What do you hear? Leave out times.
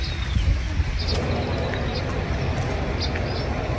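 Birds chirping and calling with many short high notes through the whole stretch, over a steady low rumble.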